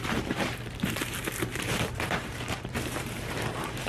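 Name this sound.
plastic wrap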